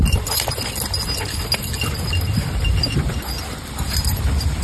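Handling noise on a phone held while walking: a thump at the start and a few light clicks, then a steady low rumble.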